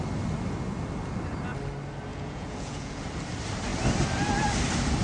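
Ocean surf breaking on a rocky shore: a steady wash of waves that swells louder about three and a half seconds in, with wind buffeting the microphone.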